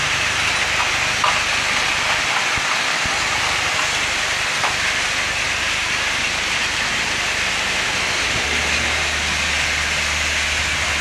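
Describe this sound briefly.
Motorized Thomas & Friends toy train running, a steady whirring hiss of its small battery motor and wheels on plastic track.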